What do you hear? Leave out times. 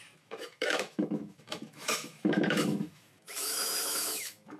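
Cordless drill running in repeated short bursts, driving screws into plywood panels, with knocks and clatter of boards and tools being handled between the bursts.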